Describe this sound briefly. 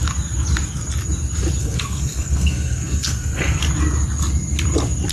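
People eating by hand, chewing roast chicken and raw cucumber, with irregular soft crunches and clicks.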